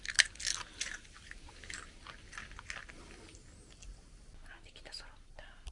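Toy poodle crunching and chewing a small dry treat: a run of short, sharp crunches, most in the first three seconds, thinning to faint scattered clicks.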